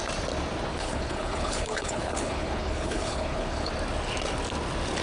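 Heavy tow truck's diesel engine running steadily, with scattered light knocks and clinks over it.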